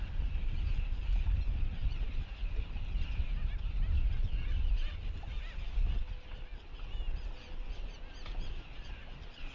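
Wind rumbling steadily on the microphone, with many short bird calls scattered through it.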